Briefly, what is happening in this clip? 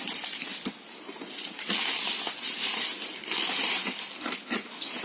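Oil palm fronds rustling and cracking as a long-pole egrek sickle is worked in the palm's crown.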